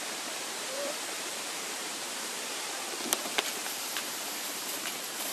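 Steady, even rushing outdoor background noise, with a few faint clicks about halfway through.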